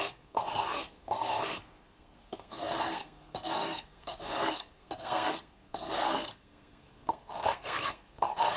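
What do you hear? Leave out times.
Steel pocket-knife blade being sharpened on the coarse 150-grit side of a wet water stone.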